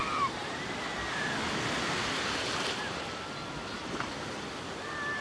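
Rough sea surf breaking and washing over the shallows in a steady hiss, with a low rumble of wind on the microphone for about the first half-second.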